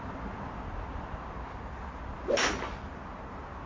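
A hybrid golf club striking a golf ball off an artificial hitting mat: one sharp crack about two and a half seconds in, fading out quickly. The ball is struck slightly off the toe of the club.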